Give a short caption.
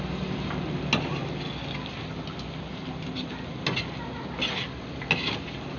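Green papaya strips and pork stir-frying in a wok: a steady sizzle, broken by irregular clicks and scrapes of a utensil against the pan as the vegetables are stirred.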